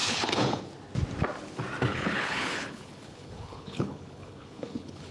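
Hard plastic trolley case being handled on a table. Its telescoping handle rod slides, followed by sharp knocks a little over a second in, a longer scraping slide of the case, and a few separate sharp clicks near the end.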